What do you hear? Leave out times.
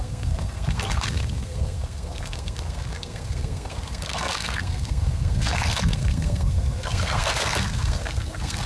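Sea water splashing and lapping in irregular bursts, over a heavy low rumble.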